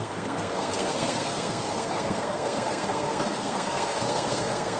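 Roller chain drive of a homemade water wheel running steadily over its sprockets: a continuous mechanical clatter, mixed with the rush of water. The chain is freshly greased but does not sit down fully in the sprocket teeth, which the builder thinks causes drag.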